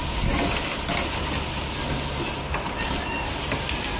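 Steady hiss of background noise with a few faint light knocks in the first second, as metal partition panels and posts are handled and fitted together.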